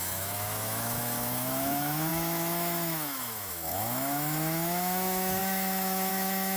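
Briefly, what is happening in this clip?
Kawashima two-stroke gasoline chainsaw cutting into a tree stump.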